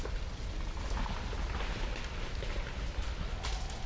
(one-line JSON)
{"title": "path of seasons, upper pond, piramida, maribor - ice flux", "date": "2014-02-05 17:27:00", "description": "with distant sounds of barking dog and tennis hall users", "latitude": "46.58", "longitude": "15.65", "timezone": "Europe/Ljubljana"}